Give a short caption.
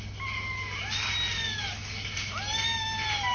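Young kittens mewing over and over in high, thin calls that rise and fall, about six in all, some overlapping at different pitches. A steady low hum runs underneath.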